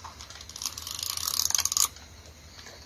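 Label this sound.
tape runner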